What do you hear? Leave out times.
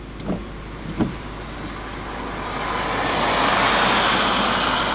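A car passing by on a road.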